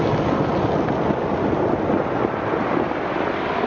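Surf washing up over a beach of black pebbles: a loud, steady rush of water with the rattle of pebbles as the wave runs over them.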